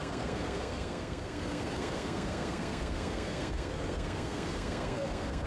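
Steady rush of wind and sea between two ships running alongside each other, with wind gusting on the microphone.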